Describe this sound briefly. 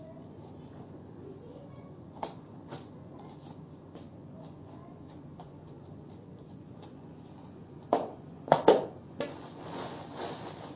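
Kitchen handling noises.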